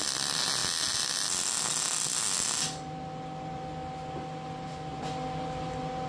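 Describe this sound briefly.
Wire-feed welding arc crackling steadily as beads are laid on steel frame rails.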